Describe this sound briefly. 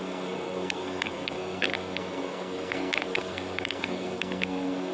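A steady low mechanical hum.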